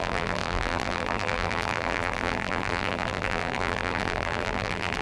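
Audience applauding: many hands clapping in a steady, dense patter that eases slightly towards the end.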